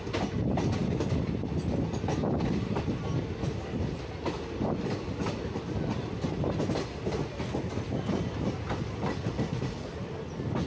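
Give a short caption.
Passenger train coaches running along the track, heard from on board: a steady rumble with a constant patter of irregular clicks and knocks as the wheels cross rail joints.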